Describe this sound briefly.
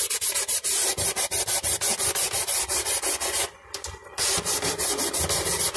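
Fingers rubbing pastel on paper in quick back-and-forth strokes, blending the colour.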